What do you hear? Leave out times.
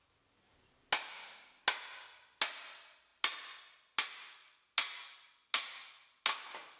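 Restored sledgehammer's steel head striking the back of a hatchet again and again to drive it into a log.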